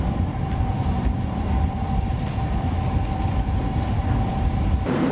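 Indonesian executive-class passenger train running slowly through the station approach, heard from inside the coach: a steady low rumble of wheels on track with a faint steady tone over it. It cuts off abruptly about four and a half seconds in.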